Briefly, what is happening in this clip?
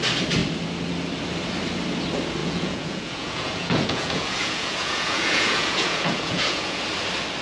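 Plastic kayak hull being pushed and rolled onto a small utility trailer over PVC-pipe-sleeved bars: irregular knocks and clunks over a low rolling rumble.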